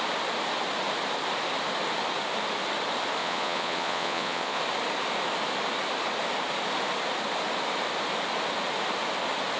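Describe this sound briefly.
Water pouring in a sheet over a weir and churning into white water below: a steady, even rush with no change throughout.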